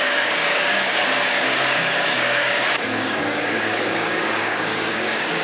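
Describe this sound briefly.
Restaurant wok burner running with a steady roar of gas flame under a wok of frying food.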